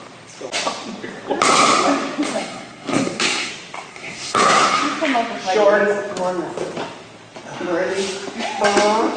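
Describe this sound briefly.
Pickleball paddle striking a hollow plastic pickleball on serves: four sharp hits.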